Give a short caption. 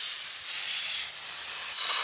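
Air carbon arc gouging on heavy steel plate: a loud, steady hiss of the compressed-air jet over the crackle of the arc as the carbon electrode cuts out the worn mouldboard. It stops briefly a few times.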